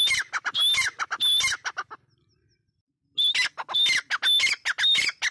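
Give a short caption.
Grey francolin calling.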